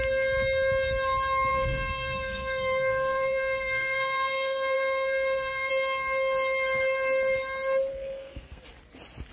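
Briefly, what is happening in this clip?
Traditional Brazilian wooden ox cart (carro de boi) singing as it rolls: the turning wooden axle rubbing in its wooden bearing blocks gives a loud, steady, horn-like whine at one pitch. It holds almost unbroken.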